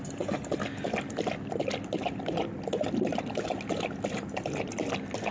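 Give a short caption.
German Shepherd lapping water from a stainless steel bowl, a steady run of quick splashing laps.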